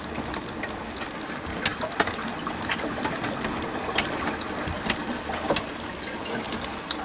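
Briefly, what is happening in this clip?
Rain falling on a sailboat's deck and hatch, heard from inside the cabin: a steady wash with scattered sharp drop hits at irregular intervals.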